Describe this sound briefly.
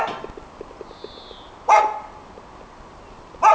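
Keeshond puppies, 38 days old, yapping: quick runs of short barks.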